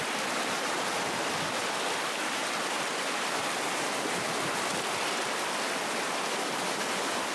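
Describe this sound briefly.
Small sea waves breaking and washing over the sand at the water's edge, heard close to the microphone as a steady rushing hiss.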